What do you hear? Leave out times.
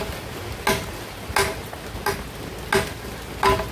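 Machete blade chopping into a bamboo pole.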